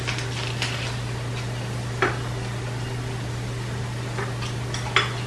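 Light rustling of a plastic bag of wax melts being handled, with a few small clicks, one about two seconds in and another near the end, over a steady low hum.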